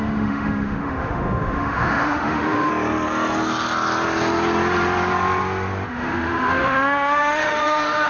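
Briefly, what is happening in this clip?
GT3 race cars at full throttle passing one after another, about four in turn, each engine note rising as it accelerates.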